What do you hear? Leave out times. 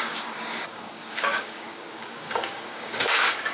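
Horizontal window-blind slats rattling and clattering in irregular bursts as a kitten pushes and moves between them.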